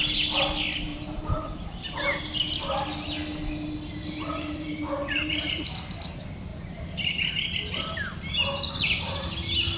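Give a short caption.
Birds chirping and calling in many short, repeated notes, some sweeping downward, over a faint outdoor background.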